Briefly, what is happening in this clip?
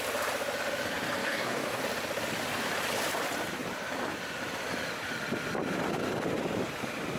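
Motorcycle engine running at low speed as the bike rolls over a rough gravel and rock track, with scattered knocks from stones under the tyres.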